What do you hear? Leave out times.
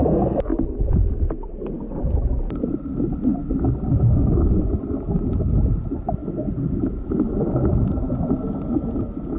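Underwater sound picked up by a submerged camera while snorkeling: muffled sloshing and low rumbling of moving water.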